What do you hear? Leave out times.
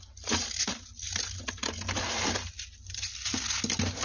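A hand scraping and scooping packed freezer frost in a pan.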